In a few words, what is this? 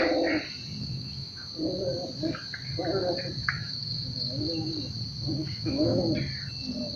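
dog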